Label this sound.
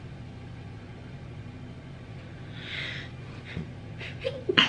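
sneeze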